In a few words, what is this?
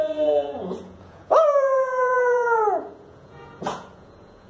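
dog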